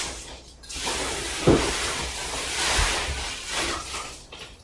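Plastic bubble wrap and cardboard packaging rustling and crinkling as a wrapped guitar is pulled up out of a tall shipping box, with a couple of light knocks.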